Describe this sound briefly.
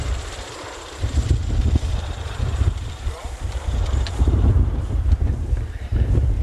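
Heavy wind buffeting on the microphone, with the distant drone of a formation of Pilatus PC-9 turboprop aircraft performing a barrel roll overhead.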